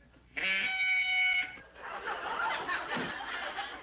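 A high, held bird-like call lasting about a second, followed by studio audience laughter, with a second short call near the end.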